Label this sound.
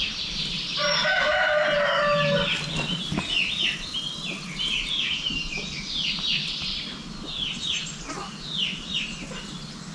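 rooster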